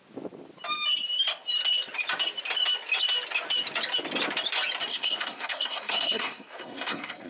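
Deutz dumper's diesel engine being hand-cranked with a starting handle: a rapid metallic clatter with a high squeal on it for about six seconds, stopping near the end without settling into a running engine.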